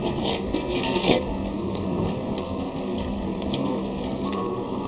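Light scattered patter and scratching of a puppy's paws moving about on a mat close up, with a busier flurry about one and a half seconds in, over a steady low hum and hiss.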